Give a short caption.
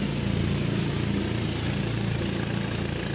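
Engines of narrow wooden river motorboats running steadily as the boats come toward the listener, with the hiss of water along the hulls.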